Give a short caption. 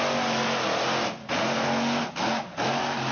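Lifted mud truck's engine running loud and revving hard as it drives through a mud pit, the pitch rising and falling with the throttle.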